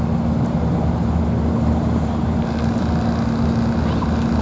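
A steady low hum of an engine running, unchanging throughout.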